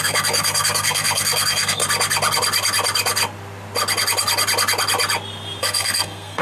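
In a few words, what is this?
rubbing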